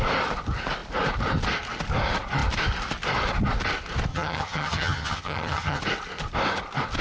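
Running footfalls on a trail in a quick, even rhythm, with hard panting.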